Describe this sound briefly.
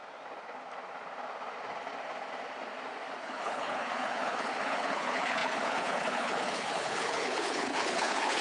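A locomotive-hauled passenger train passing at speed.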